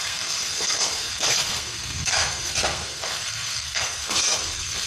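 Metal slotted spatula stirring and tossing fried rice in a metal kadai, scraping and clinking against the pan at irregular strokes about every half second. The rice sizzles steadily underneath on high heat.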